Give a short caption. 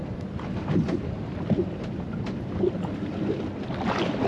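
On-deck sounds of a small fishing boat drifting at sea: wind on the microphone and water against the hull.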